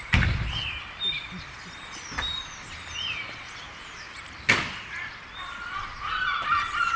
by garages on Portland
contentious site for young people on Portland.